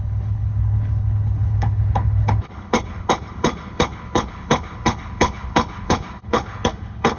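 A hammer striking repeatedly at a wooden stair stringer: about fourteen sharp, evenly paced blows at roughly three a second, starting about two and a half seconds in. A steady low hum comes before the blows and stops as they begin.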